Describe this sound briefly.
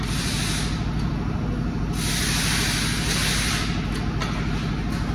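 An engine running steadily, with three bursts of hiss over it.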